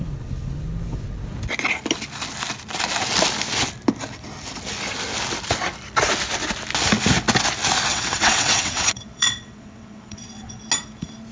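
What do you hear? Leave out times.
Bubble wrap and packaging crinkling as raised ceramic cat bowls are unwrapped from a cardboard box.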